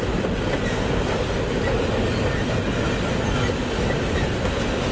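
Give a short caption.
Covered grain hopper cars of a long freight train rolling past close by: a steady, loud rumble of steel wheels on rail with clickety-clack over the rail joints.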